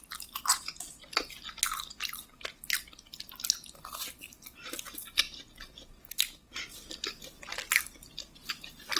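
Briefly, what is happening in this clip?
Close-miked chewing of a soft pink-iced sprinkle doughnut.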